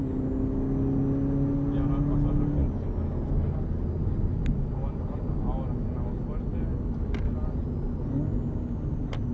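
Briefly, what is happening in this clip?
Volkswagen Golf VII GTI's 2.0-litre turbocharged four-cylinder heard from inside the cabin under hard acceleration on track. Its note climbs steadily and drops back at each shift of the DSG gearbox, over steady road and wind noise.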